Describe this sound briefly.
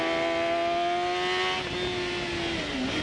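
Yamaha R6 inline-four sport-bike engine at racing revs, pitch climbing under throttle and dropping sharply at each gear change several times, over steady wind rush.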